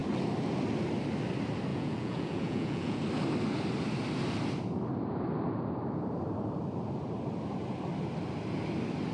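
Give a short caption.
Ocean surf breaking and washing along the shore, with wind rumbling on the microphone: a loud, steady rush that swells and eases a few times.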